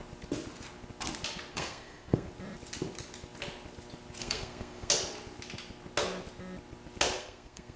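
Torque wrench clicking as the cylinder head bolts of a Ford 400 V8 are tightened to 75 ft-lb, the first torque stage. Sharp metallic clicks come about a second apart, with lighter ticks between them.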